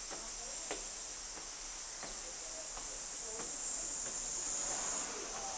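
Footsteps climbing concrete station stairs and crossing onto the waiting-room floor, a soft knock every second or so. A steady high-pitched insect chorus runs under them, with a few low cooing calls of a dove.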